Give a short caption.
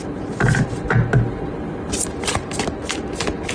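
A deck of tarot cards being shuffled by hand: cards slide and flick against each other as they are passed from hand to hand. The rustle is soft and irregular.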